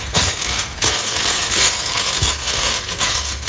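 Aluminium foil crinkling as gloved hands press and fold it down over the rim of a mixing bowl, with several sharper crackles along the way.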